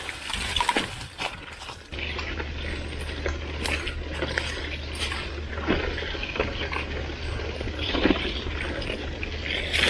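Mountain bike ridden over a rough dirt singletrack: tyre noise on dirt and an irregular clatter of knocks and rattles from the bike over bumps. A steady low rumble sets in suddenly about two seconds in.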